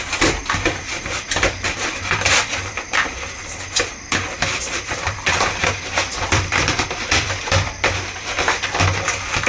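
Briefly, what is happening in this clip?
Hands kneading chapati dough in a plastic basin.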